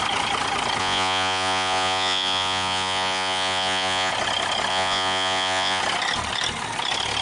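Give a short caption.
Caterpillar 3406B inline-six diesel in a 1995 Freightliner FLD 120, an engine the owner calls bad, running.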